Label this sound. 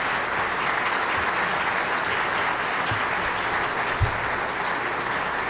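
applause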